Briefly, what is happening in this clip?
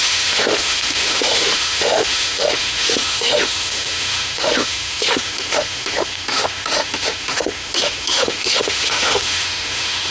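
Onions, tomatoes and green chillies sizzling in a metal kadai while a metal spatula stirs them, scraping against the pan.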